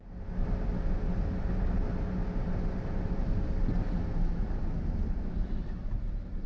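Steady road, wind and engine noise heard from inside a vehicle driving at highway speed, with a faint click about three and a half seconds in.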